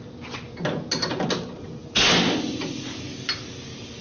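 A few light metal clicks as a socket goes onto the sway bar end link nut, then about two seconds in a single short burst from an impact wrench snugging down the end link, which was still a tad loose, followed by a fading hiss.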